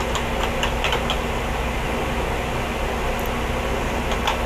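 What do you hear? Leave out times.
Keystrokes on a Tandy TRS-80 Color Computer 2 keyboard as a disk-mount command is typed out.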